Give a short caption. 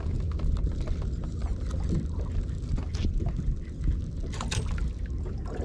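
Water sloshing against the hull of a small boat drifting at sea, under a steady low rumble of wind, with a few sharp knocks and taps on the boat.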